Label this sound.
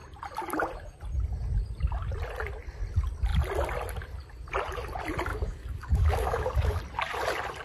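footsteps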